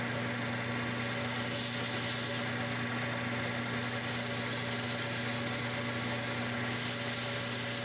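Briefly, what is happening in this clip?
Wood lathe motor running with a steady hum while sandpaper is held against the spinning wooden spoon, making a continuous rubbing hiss that eases off and returns a few times.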